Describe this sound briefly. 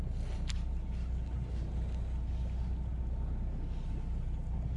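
Fishing boat's engine running with a steady low hum, under a wash of water and wind noise.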